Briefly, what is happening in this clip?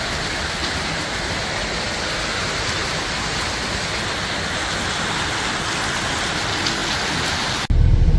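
Steady rain falling and pattering on a surface, with a few individual drops ticking now and then.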